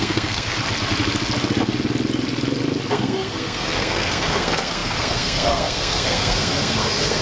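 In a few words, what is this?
frying oil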